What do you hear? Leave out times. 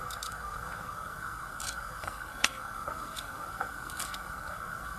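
Pages of a paper car owner's manual being turned and handled.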